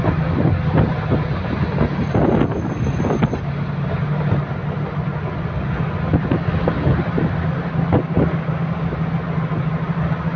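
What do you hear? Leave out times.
A road vehicle driving along, heard from inside the cabin: a steady low engine hum with road rumble and frequent rattles and knocks from the rough road.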